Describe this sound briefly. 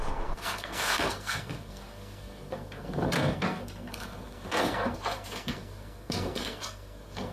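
Handling of a microwave oven door: a handful of separate clicks and knocks as the door is worked open and things inside are handled.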